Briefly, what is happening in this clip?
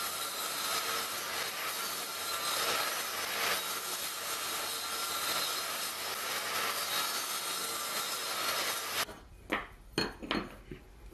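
Table saw running and crosscutting small wooden blocks on a crosscut sled, a loud, steady whine under the cutting noise.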